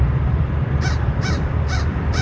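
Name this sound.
crow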